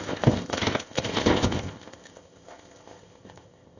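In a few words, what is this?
zipper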